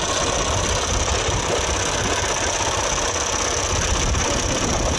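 Diesel farm engine idling steadily with a low rumble.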